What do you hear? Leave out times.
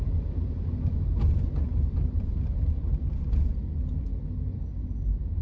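Steady low rumble of a car's engine and tyres on the road, heard from inside the car, with a few faint clicks.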